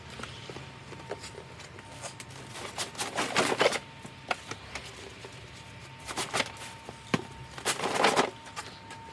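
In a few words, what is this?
handling noise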